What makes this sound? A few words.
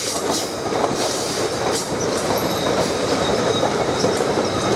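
freight train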